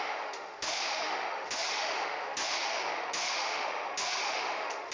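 Glock 19 9mm pistol fired seven times at a steady pace of about one shot a second, each sharp report followed by a long echo that fades before the next.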